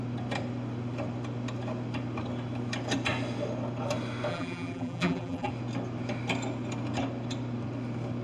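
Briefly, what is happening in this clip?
Scattered light metallic clinks and knocks of hands and fittings at the drain of a stainless steel drinking fountain, over a steady low hum.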